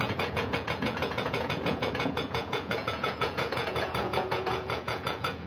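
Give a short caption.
Excavator-mounted hydraulic rock breaker hammering hard rock in rapid repeated blows, over the running diesel engines of the excavators.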